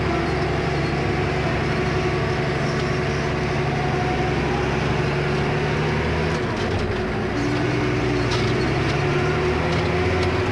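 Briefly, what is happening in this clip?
New Holland T6050 tractor's six-cylinder diesel engine running steadily under load, heard from inside the cab as the tractor drives across a field, with a few tones that shift up and down in pitch.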